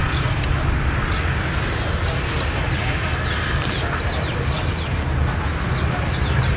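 Small birds chirping over and over in short high chirps, over a low steady rumble.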